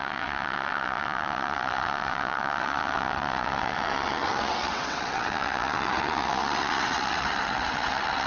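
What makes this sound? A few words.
vehicle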